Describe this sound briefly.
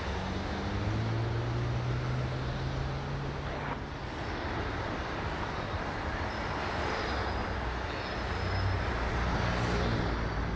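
City street traffic: a steady rumble of passing cars and buses.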